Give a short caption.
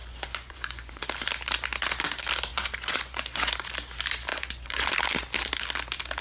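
Clear plastic bag of glitter foam letters crinkling as it is squeezed and rubbed between the hands: a dense, continuous run of crackles.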